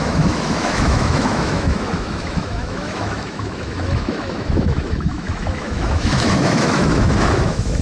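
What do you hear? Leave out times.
Sea surf: waves breaking and washing in, with a low wind-like rumble underneath.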